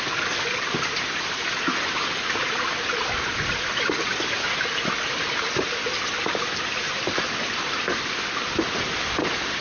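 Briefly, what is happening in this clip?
Shallow stream trickling and babbling over a rocky bed, a steady watery hiss. Scattered short clicks and knocks of footsteps on loose stones sound over it.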